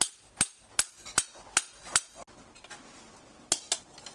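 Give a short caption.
Hand hammer striking a red-hot leaf-spring-steel knife blade and a hand punch on a steel post anvil, driving a hole through the blade. The blows come in quick clusters with ringing metallic clinks.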